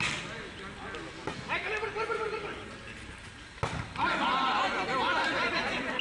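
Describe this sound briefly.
Volleyball rallies: a number of sharp slaps of the ball being hit, spread through the stretch, amid shouting and calls from players and spectators.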